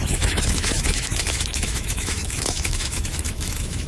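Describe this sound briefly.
Close-up rubbing and crinkling noises made beside the microphone, with scattered sharp crackles throughout, used as a hearing-test sound in an ASMR exam.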